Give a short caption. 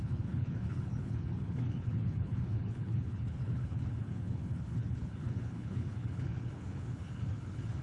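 Freight train wagons rolling past: a steady low rumble of wheels on rail that eases slowly in level as the train brakes.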